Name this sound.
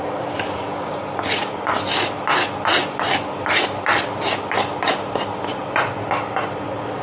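kitchen utensils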